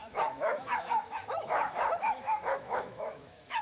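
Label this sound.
dog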